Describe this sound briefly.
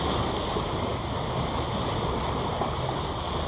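Steady rushing noise of water streaming past a moving boat's bow, with wind buffeting the microphone.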